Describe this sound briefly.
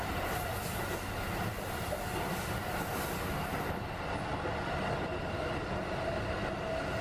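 Running noise of a Keikyu 1500 series electric train (Mitsubishi IGBT-VVVF) heard inside the passenger car: a steady rumble of wheels on rail with a few held tones.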